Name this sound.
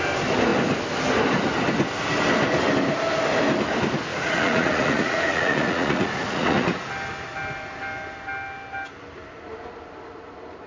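level crossing bell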